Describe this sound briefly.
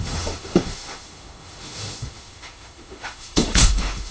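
A few knocks and bumps.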